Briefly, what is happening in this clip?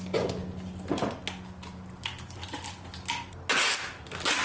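Packing tape being pulled off the roll and torn, in sharp loud rips that come in clusters.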